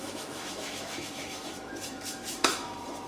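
Gloved palms rubbing together to crumble dried thyme, a quick run of repeated rubbing strokes, with one sharp click about two and a half seconds in.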